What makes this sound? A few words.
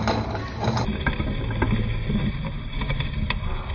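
piston ring filer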